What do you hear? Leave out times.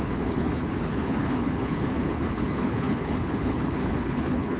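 Steady cabin noise of an Airbus A319-132 in flight, heard from a window seat beside the wing: a loud low rumble of its IAE V2500 turbofan engine and the airflow, with faint steady whines above it.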